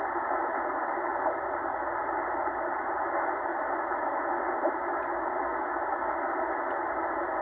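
Tecsun H-501X shortwave receiver in upper-sideband mode giving a steady hiss of band noise while being tuned up through the 20-metre amateur band's voice segment, with no clear station heard. The hiss is narrow and thin, cut off below and above by the radio's sideband filter.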